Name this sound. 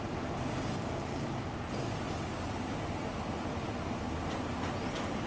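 boat engine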